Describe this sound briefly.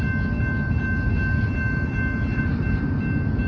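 Low rumble of an approaching BNSF freight train, slowly growing louder.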